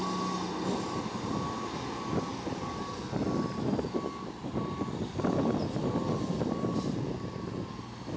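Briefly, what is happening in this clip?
A semi truck's reversing alarm beeps steadily over the diesel engine's rumble as the tractor and box trailer back up slowly.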